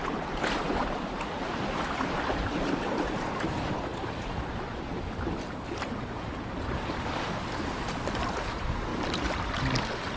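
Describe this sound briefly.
Kayak paddle strokes splashing in calm sea water, with water lapping against the hull and wind buffeting the microphone.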